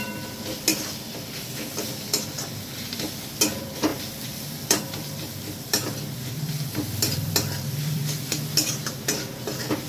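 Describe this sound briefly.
Onion-tomato masala sizzling in oil in a metal kadhai as it is fried down (bhuna), with a metal spatula scraping and clacking against the pan in many irregular sharp strokes.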